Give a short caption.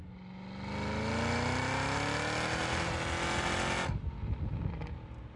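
Cadillac CT5-V Blackwing's supercharged 6.2-liter V-8 exhaust under hard acceleration: several pulls, each rising in pitch and stepping through upshifts, with quieter stretches between them and a few sharp cracks.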